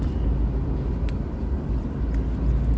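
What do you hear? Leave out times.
Red amaranth stems snapping and leaves rustling as they are picked by hand, heard as scattered light clicks over a steady low rumble.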